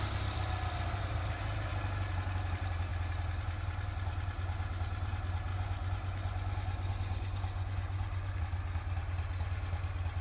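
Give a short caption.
A 1967 BMW R69S's air-cooled flat-twin engine idling steadily after a warm start.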